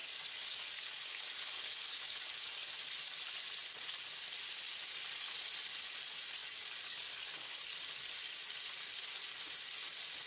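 Two flour-dredged grey snapper steaks shallow-frying in about an inch of hot oil: a steady, even sizzle.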